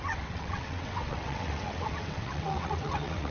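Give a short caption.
A flock of native chickens and ducks feeding, with scattered short, soft clucks and chirps and light clicks of beaks pecking at gravel. A steady low hum runs underneath.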